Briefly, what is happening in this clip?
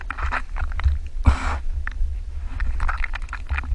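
Wind rumbling on the camera microphone on a sailboat at sea.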